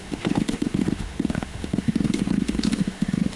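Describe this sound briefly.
Typing on a computer keyboard: rapid, irregular key clicks in bursts, over a steady hum.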